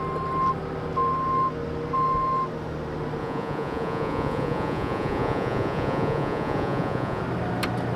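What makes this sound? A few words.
telehandler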